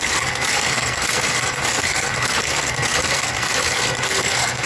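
Brother KG-93E garter carriage driving itself along a knitting machine's needle bed, a rapid, irregular clatter of small mechanical clicks as it works the needles one by one, over a faint low hum.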